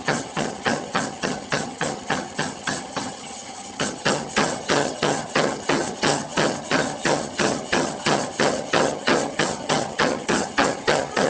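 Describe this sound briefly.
Power hammer forging a red-hot steel bar, striking in a rapid, evenly spaced series of heavy blows.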